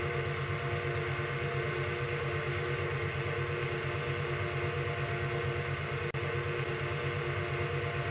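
Freshly rebuilt Diamond donkey pump (a belt-driven piston water pump) running on its Super Golden electric motor: a steady machine hum with a fast pulsing underneath and no abnormal knocking. The sound drops out for an instant about two-thirds through.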